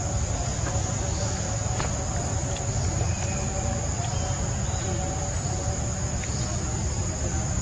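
Steady, high-pitched insect chorus over a constant low rumble, with a few faint ticks.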